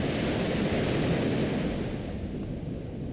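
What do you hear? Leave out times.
Ocean waves breaking and washing on a shore.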